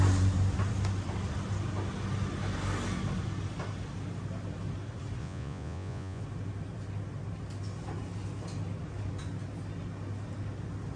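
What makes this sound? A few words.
traffic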